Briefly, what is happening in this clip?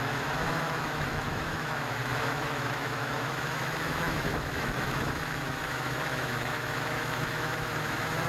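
Six electric motors and propellers of an S650 hexacopter running in flight, heard from a keychain camera mounted on the craft: a steady buzzing drone with several pitches wavering up and down as the motor speeds change.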